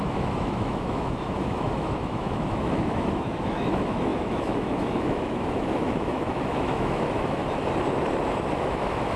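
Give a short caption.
1985 Porsche 911's air-cooled flat-six running at track speed under a loud, steady rush of wind on the microphone.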